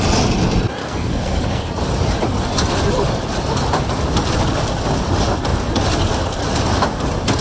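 Kiddie amusement rides running: a steady, loud rumble of ride machinery mixed with surrounding noise, changing abruptly about half a second in.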